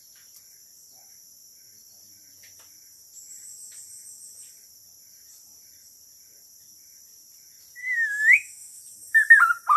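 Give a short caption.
Bornean shama (murai batu Borneo) singing in four bursts of quick, varied whistled phrases.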